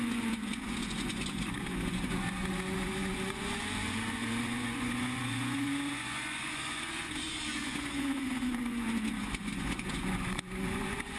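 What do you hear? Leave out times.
Legend race car's Yamaha four-cylinder motorcycle engine at racing speed, heard from inside the cockpit.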